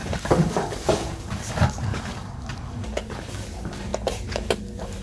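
Irregular clicks and light knocks of objects and a bag being handled, with one sharp knock right at the start.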